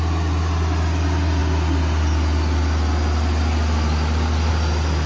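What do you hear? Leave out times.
Diesel engine of a Hitachi ZX200-5G hydraulic excavator idling with a steady low drone.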